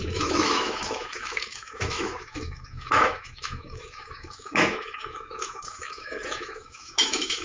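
Metal spoon stirring a watery chicken curry in an aluminium pressure cooker: wet sloshing with small scrapes and clicks, and two louder knocks of the spoon against the pot about three and five seconds in.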